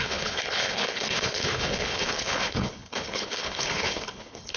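Clear plastic bags of Playmobil parts crinkling as they are handled, in uneven crackles with two brief lulls.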